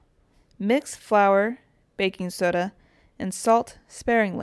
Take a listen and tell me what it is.
Speech > Solo speech
How to Bake Chocolate Chip Cookies
A fun, mouth-watering script for baking classic chocolate chip cookies. Ideal for kitchen tutorials and cooking videos. Script: "Cream butter and sugar. Add eggs and vanilla. Mix flour, baking soda, and salt separately, then combine. Stir in chocolate chips. Scoop onto trays. Bake at 350°F for 10–12 minutes. Delicious!"
BakingTips, PublicGuide, VoiceOver, SweetLife, CookiesRecipe, HowTo, HomeBaking